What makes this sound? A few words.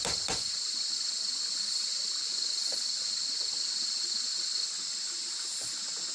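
tool strikes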